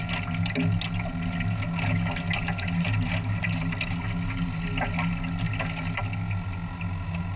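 Water splashing and sloshing against the hulls of a Mini40 RC trimaran under sail, heard from on board the boat: many small quick splashes over a steady low hum.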